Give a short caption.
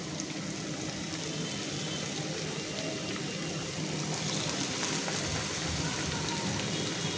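Hot oil sizzling as skewered, vermicelli-coated chicken balls deep-fry in a pan, growing slowly louder as more skewers are laid in.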